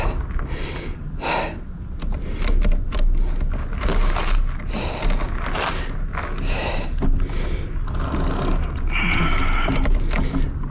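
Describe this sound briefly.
Mountain bike rider breathing hard while pedalling a dirt trail, over a steady low rumble from the ride.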